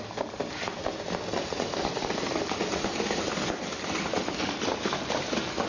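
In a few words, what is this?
horse hooves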